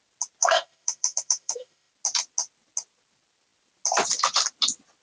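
Typing on a computer keyboard: scattered soft key clicks, with a quicker run of keystrokes about four seconds in.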